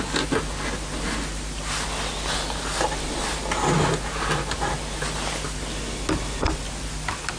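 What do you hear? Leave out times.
Scattered clicks and light knocks of a handheld DSO 094 oscilloscope being handled, its buttons pressed and a probe cable fitted, some in quick clusters, over a faint steady low hum.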